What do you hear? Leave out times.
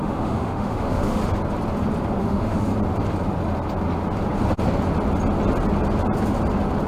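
Steady engine and tyre-on-road drone heard inside a vehicle moving at highway speed.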